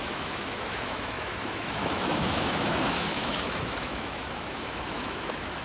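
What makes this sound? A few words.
waves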